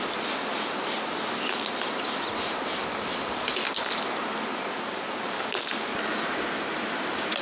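Pinta Island giant tortoise biting into a prickly pear cactus pad: short, sharp crunches about every two seconds, a few coming in a quick cluster, over a steady faint outdoor hiss.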